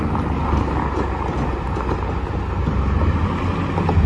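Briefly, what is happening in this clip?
Ford F-450 pickup's engine running at a low rumble under load as it tows a heavy fifth-wheel trailer slowly through a sharp turn.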